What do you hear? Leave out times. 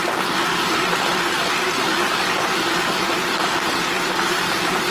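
Steady running noise of a vehicle on the move: an even engine-and-road drone with a constant low hum.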